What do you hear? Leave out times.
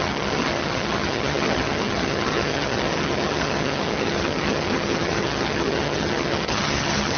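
Underground stream rushing and cascading over rocks inside a limestone cave, a steady rush of water.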